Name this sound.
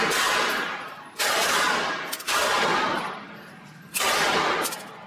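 pistol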